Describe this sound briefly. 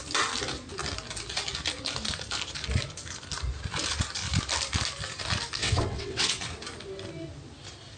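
Packaging wrap being handled by hand, crinkling and rustling in irregular crackles.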